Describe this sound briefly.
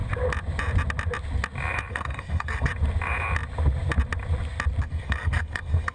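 Cherub sailing dinghy's hull rushing through the water at speed, with spray hissing and irregular slaps of water against the hull, under heavy wind buffeting on the boat-mounted camera microphone.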